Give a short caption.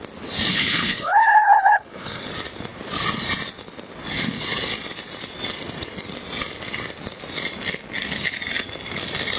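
Many fireworks and firecrackers crackling and popping without a break.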